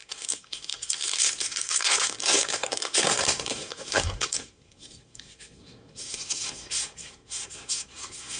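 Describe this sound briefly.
A Magic.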